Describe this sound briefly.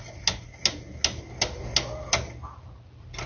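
Homemade spark plug wrench made from a metal tube, clicking metal on metal as its bar handle is turned to spin out a loosened spark plug.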